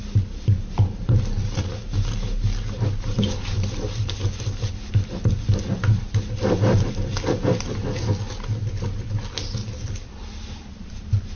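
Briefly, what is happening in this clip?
Glue slime being stirred with a small plastic spoon in a bowl: an irregular run of soft sticky clicks and squelches as the neon pink mixture thickens.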